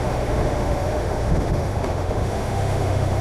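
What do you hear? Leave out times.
Touring motorcycle engine running steadily at low town speed, heard from the rider's seat along with road noise.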